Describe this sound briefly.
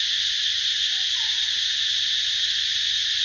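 Steady, high-pitched drone of forest insects.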